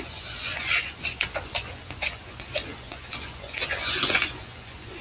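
Handling noise from slime-making tools and supplies. About a dozen sharp little clicks and taps come over a couple of seconds, then a brief, louder rustle of movement close to the microphone about four seconds in.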